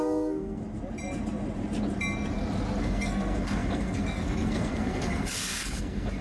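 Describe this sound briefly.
Union Pacific diesel freight locomotive's multi-note air horn sounding at a road crossing.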